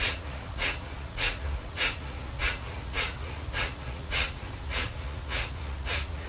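A woman's short, forceful exhalations through the nose, repeated evenly a little under two times a second, with the belly snapped in on each and passive inhales between: kapalabhati-style rapid breathing.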